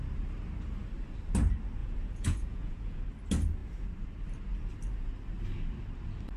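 Folded umbrella knocking on a wooden front door: three sharp knocks about a second apart, over a steady low rumble.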